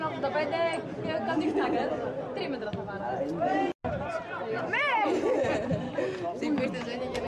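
Several men's voices talking and calling out across a football pitch during play, with one loud shout about four and a half seconds in. The sound cuts out briefly twice.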